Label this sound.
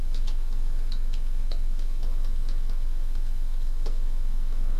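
keyboard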